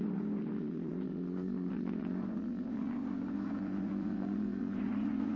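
Yamaha XSR155's single-cylinder engine running under way through a homemade aftermarket exhaust, a steady note whose pitch climbs gently in the second half.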